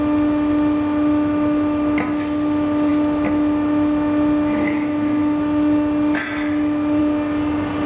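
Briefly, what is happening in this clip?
Hydraulic punching machine for steel profiles running, its hydraulic power unit humming steadily, with irregular metallic knocks and clicks from the machine and workshop.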